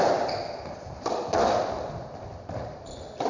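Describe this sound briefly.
Squash rally.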